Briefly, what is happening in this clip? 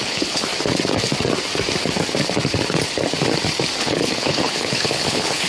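Heavy rain falling on wet paved ground and the foliage around it, a steady hiss with dense, irregular splashing of drops. Louder spells of splattering come and go.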